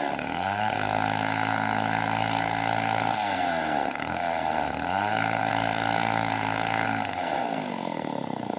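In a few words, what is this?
chainsaw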